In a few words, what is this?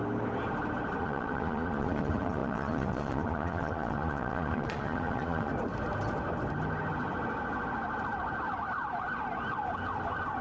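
police siren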